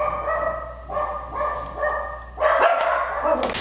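A dog whining in about five short, high, steady-pitched cries one after another. A loud, even hiss sets in near the end.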